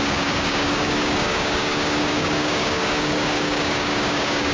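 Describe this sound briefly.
Model aircraft OS 95V engine running steadily in flight, heard from a camera mounted on the plane, its pitch drifting slightly up and down. A loud, steady rush of wind runs under it.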